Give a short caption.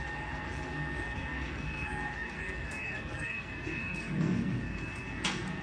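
Fresh noodle making machine running: its motor and dough-sheet rollers give a steady hum and rumble with a constant high whine, and a few sharp clicks now and then.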